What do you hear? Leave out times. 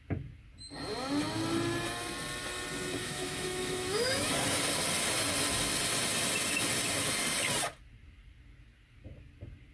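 Black+Decker power drill boring holes for drywall anchors through plaster-skinned drywall, in two runs.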